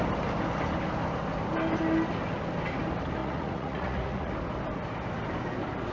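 A train running steadily: a continuous rumble with a faint steady hum, a little louder about two seconds in.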